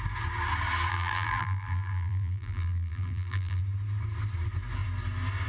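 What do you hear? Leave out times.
Seat Leon Supercopa race car's engine heard from inside the cabin under racing load, its pitch rising and falling as the driver works the throttle and gears.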